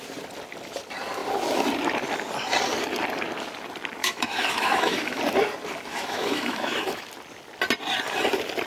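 A metal ladle stirring sliced mushrooms into thick chicken masala gravy in a large metal pot, in repeated strokes about once a second. There is a sharp knock of metal on metal about four seconds in and another near the end.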